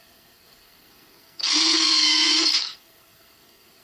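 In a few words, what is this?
landing gear retract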